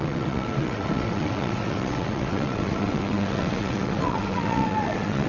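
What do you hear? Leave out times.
A train running, a steady rumble and hum.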